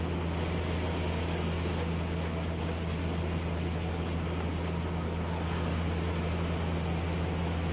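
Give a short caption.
Steady machine drone with a deep, unchanging hum, as from a running engine or motor.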